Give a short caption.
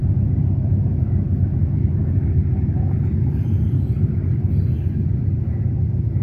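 CSX coal hopper cars rolling past, a steady low rumble of steel wheels on rail that slowly fades as the train goes by.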